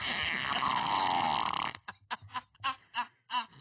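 A man's long, raspy, buzzing noise, lasting about two seconds and likened to a blown raspberry, followed by short, choppy bursts of laughter.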